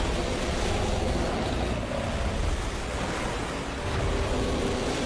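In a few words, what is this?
crashing water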